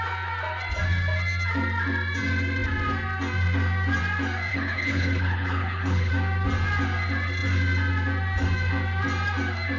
淡水清水巖, New Taipei City - Walking in the area of the temple
Walking through the traditional market, Walking in the temple, traffic sound